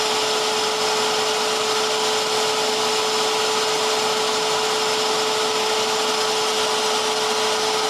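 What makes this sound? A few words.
carpet cleaner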